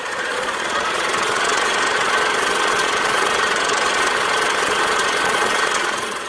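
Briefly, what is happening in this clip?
Film projector running.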